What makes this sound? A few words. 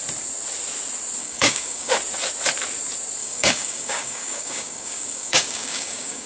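insects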